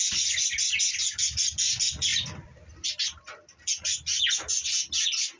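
A flock of budgerigars chattering and warbling together, with a brief lull about two and a half seconds in.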